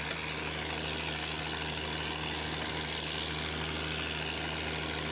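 Tractor engine running steadily under load, powering a feed grinder that grinds shelled corn fed from a grain wagon. A constant low hum sits under a dense, even grinding hiss.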